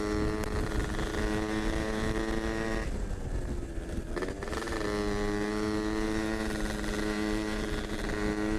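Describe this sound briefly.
Yamaha F1ZR's single-cylinder two-stroke engine pulling hard under way, its pitch climbing through each gear. Between pulls the throttle shuts off for a moment, several times.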